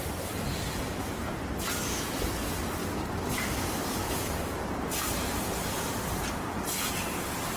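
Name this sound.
batter sizzling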